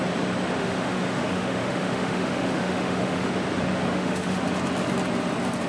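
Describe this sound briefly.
Smoked pork shoulder being pulled apart by gloved hands.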